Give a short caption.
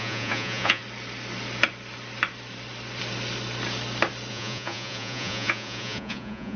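Rice frying and sizzling in a small square pan, stirred with chopsticks and a wooden spatula that tap against the pan several times.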